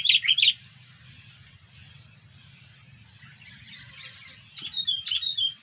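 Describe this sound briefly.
Sooty-headed bulbul (kutilang) calling in several bursts of rapid chirping notes.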